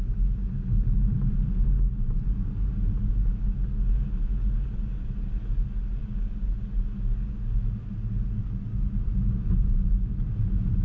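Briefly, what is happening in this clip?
Ford Focus ST's turbocharged 2.0-litre EcoBoost four-cylinder engine and road noise heard inside the cabin while lapping a race track: a loud, steady low rumble, with the engine note climbing several times under acceleration.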